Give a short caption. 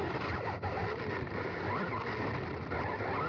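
On-board sound of a Serpent SDX4 Evo 4wd electric RC buggy racing: the motor and drivetrain whine rising and falling in pitch with the throttle, over a constant rattle and rumble from the chassis and tyres on the track, with brief dips in loudness now and then.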